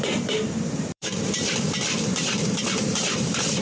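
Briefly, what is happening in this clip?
A metal ladle and spatula scraping and clanking against a steel wok as rice noodles are stir-fried over a gas flame, the noodles sizzling. The clatter runs in quick, uneven strokes and breaks off for an instant a few times.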